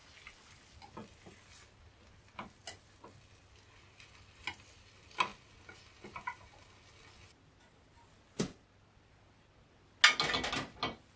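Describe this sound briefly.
Home-kitchen cooking sounds.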